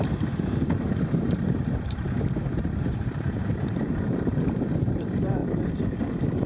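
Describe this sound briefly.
Strong wind buffeting the microphone over choppy water: a loud, steady, gusty rushing noise heaviest in the low end.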